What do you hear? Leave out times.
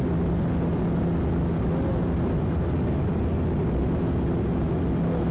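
Steady drone inside the cabin of a Bombardier Q400 turboprop airliner in flight: the propellers' low hum, a few steady tones over a constant rushing noise.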